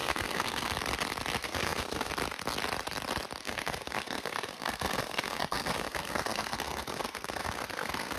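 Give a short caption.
A 5000-wala firecracker string (thousands of small crackers linked in one long chain) going off in a very loud, continuous rapid crackle of bangs.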